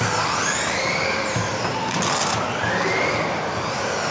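Electric off-road RC racing cars running together, their motors whining up and down in pitch as they accelerate and brake around the track. A brief hiss about one and a half seconds in.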